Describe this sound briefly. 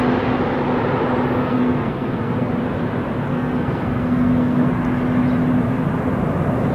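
Airliner on final approach to land, passing low overhead.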